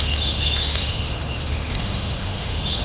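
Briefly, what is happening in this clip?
Insects chirping steadily, faint and high.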